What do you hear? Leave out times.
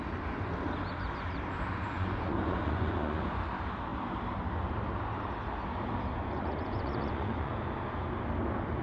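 Jet airliner engines heard at a distance during landing and rollout, a steady low rumbling engine noise that swells and eases slightly a few times.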